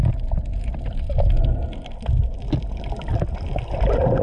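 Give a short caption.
Water sloshing and bubbling heard underwater, muffled and mostly low, with irregular low thumps and faint clicks throughout.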